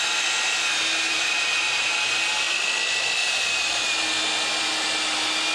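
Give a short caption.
Circular saw running steadily through a long freehand cut in a 4x6 wooden post.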